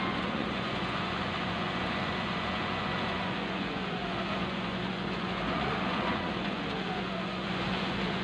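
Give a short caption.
Diesel engines running steadily: an excavator's engine heard from inside its cab, with a concrete mixer truck running alongside as it feeds concrete into the excavator's bucket.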